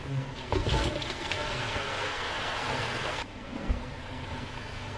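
Cleaned blue crab halves tipped from a bowl into a hot pot: a few knocks as they land just under a second in, then loud sizzling that cuts off suddenly a little past the halfway point, leaving a quieter hiss.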